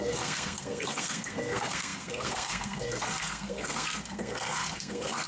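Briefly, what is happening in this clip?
Consul CWL16AB 16 kg top-load washing machine agitating a load of clothes: water sloshing and churning around the central agitator in a steady rhythm of regular strokes, the wash stage of the cycle.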